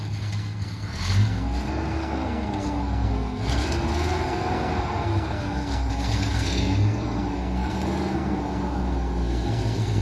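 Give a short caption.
Pickup truck engine running at a steady idle, a low hum that holds almost unchanged.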